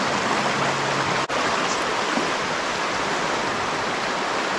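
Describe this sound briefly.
Shallow, rocky mountain stream flowing over a riffle: a steady rushing of water.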